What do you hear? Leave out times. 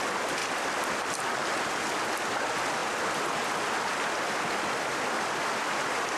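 Stream water rushing over rocks, first a small waterfall's steady pour.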